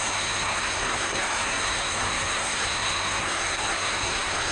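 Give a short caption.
Night insects calling.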